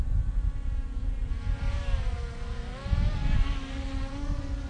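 Yuneec Mantis Q quadcopter hovering close by, its propellers giving a steady whine of several tones that dip and rise in pitch in the middle as the motors change speed, over a low wind rumble.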